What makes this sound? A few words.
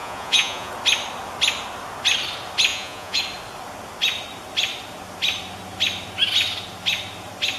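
chip call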